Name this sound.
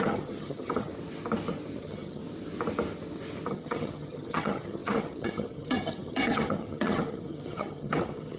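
stirring spatula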